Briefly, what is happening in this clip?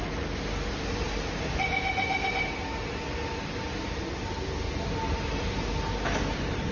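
Inside a stationary C151A metro car, the train's equipment hums steadily.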